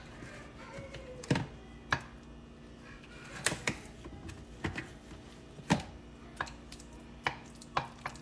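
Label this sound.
frying garlic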